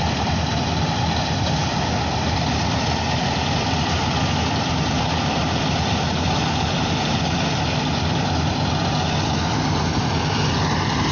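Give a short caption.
Kartar 4000 combine harvester running steadily while cutting standing wheat: a continuous drone of its engine and threshing machinery.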